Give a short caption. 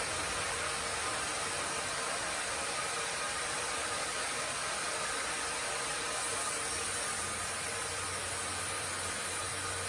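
Carriage sawmill running: a band-saw headrig's steady whir with a faint hum, while the log carriage travels on its rails.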